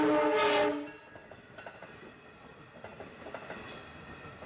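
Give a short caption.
Horn of a Long Island Rail Road C3 bilevel cab car blowing for a grade crossing.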